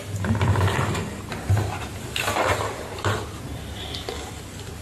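Handling noise from a plastic welding-machine front panel being turned and moved on a workbench: scattered knocks and a scraping rustle, with a sharp click about three seconds in.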